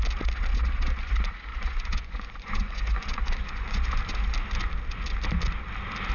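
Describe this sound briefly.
Bike-mounted camera on a Specialized Demo 8 I downhill mountain bike descending a wet, muddy trail.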